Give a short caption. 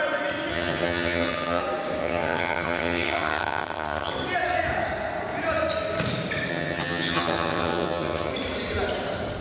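Children's futsal match in a large gym hall: players and onlookers calling out and shouting throughout, with repeated knocks of the ball being kicked and bouncing on the wooden floor.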